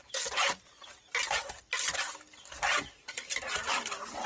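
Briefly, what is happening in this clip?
Metal spoon stirring wet, spiced raw fish pieces in a stainless steel bowl.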